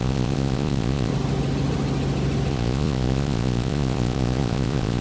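Helicopter in flight: the engine and rotor make a loud, steady drone with a strong low hum.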